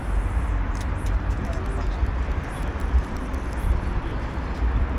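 Wind buffeting the microphone as a steady, uneven low rumble, with faint indistinct voices in the background.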